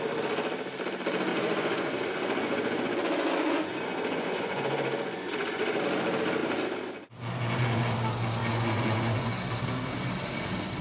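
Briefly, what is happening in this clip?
Metal lathe running, its cutting tool scraping the face of a spinning metal part for a truck axle repair.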